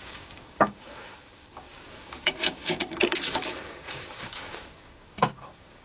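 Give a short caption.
Three-jaw lathe chuck being loosened with a chuck key and a metal bar lifted out of its jaws: scattered metal clicks, clinks and knocks.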